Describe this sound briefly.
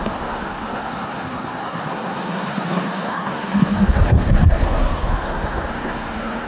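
Steady rush of river water flowing over rocks.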